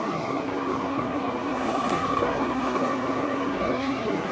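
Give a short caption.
Steady mechanical drone of a large container ship under way, its engines and machinery giving a constant hum with several held tones.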